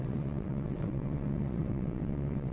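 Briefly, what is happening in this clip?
Steady low road and engine rumble heard inside the cabin of a moving car.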